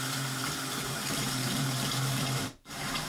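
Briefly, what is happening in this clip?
Cordless drill turning a large hole saw slowly, in reverse, cutting through a plastic tote lid.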